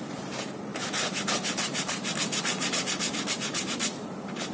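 The bristles of a hair-dye tint brush rubbing dye across a sheet of paper in quick back-and-forth strokes, about six a second, pausing about four seconds in.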